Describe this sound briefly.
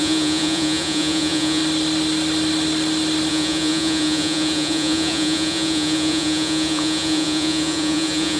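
Countertop blender puréeing a green smoothie.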